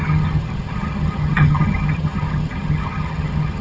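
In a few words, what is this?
boat hull water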